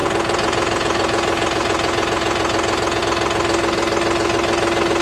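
Tractor engine idling steadily, with a constant mid-pitched whine over it.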